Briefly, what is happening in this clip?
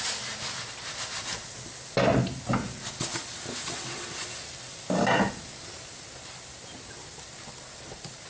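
Pancake batter frying in a lightly oiled non-stick frying pan: a steady high sizzle.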